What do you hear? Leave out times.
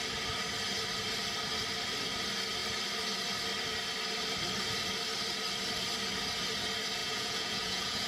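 A steam locomotive letting off a steady, even hiss of steam.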